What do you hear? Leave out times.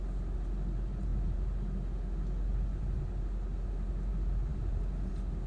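Ford F-350 Super Duty dually pickup's engine idling, a steady low rumble heard from inside the cab.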